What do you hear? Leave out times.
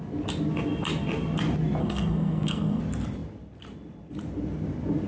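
Close-miked chewing of a mouthful of roti and vegetable sabzi.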